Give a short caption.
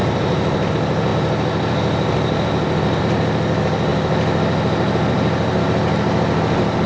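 Peterbilt 362 cabover's Caterpillar diesel pulling hard under load.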